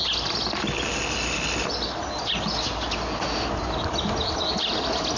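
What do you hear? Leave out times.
Small birds chirping and twittering on and off throughout, over a steady low outdoor rumble, with a few sharp clicks.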